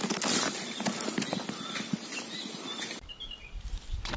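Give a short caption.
Close handling noise on a phone microphone.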